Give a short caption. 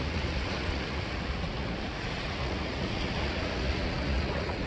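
Sea waves washing steadily against a granite breakwater, with wind noise on the microphone.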